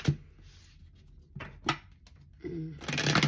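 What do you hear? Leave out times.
A tarot deck being riffle-shuffled by hand.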